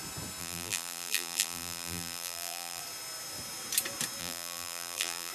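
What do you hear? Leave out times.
Scattered sharp metal clunks and knocks, about a dozen, as a V10 TDI engine hanging from a hoist is pushed and shifted into a 4x4 chassis, over a steady background hiss.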